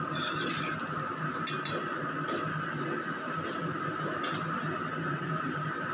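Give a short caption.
A metal spatula scraping and clinking against a kadai as it spreads a little heating oil around the pan, in scattered short strokes. Under it runs a steady kitchen hum.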